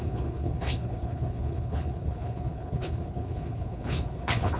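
A man doing Russian twists on a floor mat, with short, noisy breaths and movement sounds about once half a second in time with the twists. Under them runs a steady low hum with a faint steady whine.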